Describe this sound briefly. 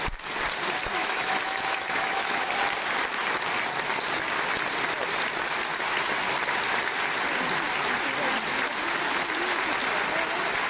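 Large audience applauding steadily, a dense even clapping.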